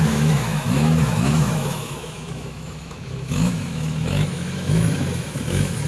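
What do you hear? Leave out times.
Off-road race buggy's engine revving hard in repeated surges as it claws up a steep muddy slope, its pitch rising and falling with each burst of throttle.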